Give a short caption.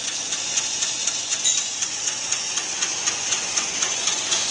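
Snack food extruder machine running steadily: a continuous mechanical whine with a fast, even ticking.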